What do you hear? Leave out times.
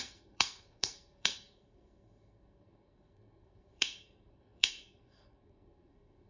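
Finger snapping.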